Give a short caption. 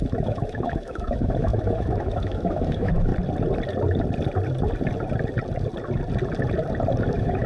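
Steady muffled rumble of water heard underwater.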